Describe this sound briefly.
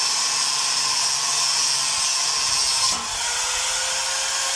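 A few light handling clicks.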